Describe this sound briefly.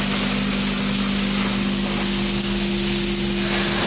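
Sliced onions sizzling as they fry in a frying pan on a gas stove, an even steady hiss, with a steady low hum underneath.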